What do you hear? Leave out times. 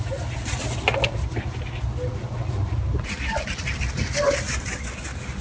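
Puppies giving short, high yips and whimpers scattered throughout, over a faint crunch of small feet running on gravel.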